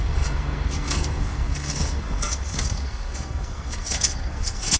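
A metal spade digging into soft ground: irregular scrapes and clinks of the blade in the soil, over a steady low rumble.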